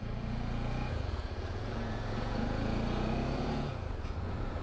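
Motorcycle engine pulling away and accelerating, its pitch climbing. It eases off about a second in, picks up again, and drops back near the end.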